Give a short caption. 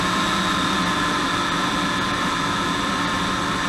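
Electric ducted fan of a Freewing 90mm T-45 Goshawk model jet, driven by its outrunner motor, running steadily at flight power and heard from inside the fuselage.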